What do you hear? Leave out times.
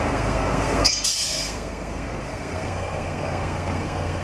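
Diesel engine of a mobile crane running steadily while lifting a load, a low even hum.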